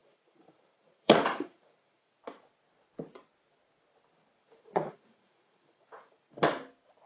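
A screwdriver prying a snowblower tire's rubber bead over the lip of a steel wheel rim: about five short, separate clunks and scrapes, the loudest about a second in.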